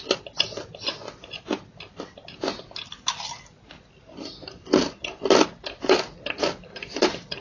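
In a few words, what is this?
clay chewing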